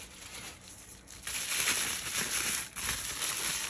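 Packing paper and bubble wrap crinkling as a wrapped item is unwrapped by hand. The crinkling is faint at first and gets louder about one and a half seconds in.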